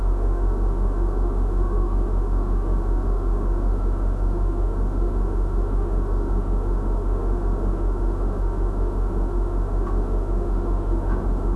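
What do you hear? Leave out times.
An engine idling steadily: a low drone with a fast, even pulse and steady tones above it.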